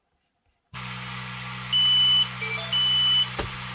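Creality Falcon2 laser engraver powering up. After a second of silence a steady fan hum comes on, then the machine's buzzer gives two short, high-pitched beeps about a second apart, and a click follows near the end.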